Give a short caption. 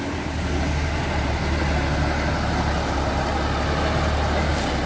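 Diesel engine of a Garuda Mas intercity bus pulling past close by and driving away, a steady low rumble with road noise.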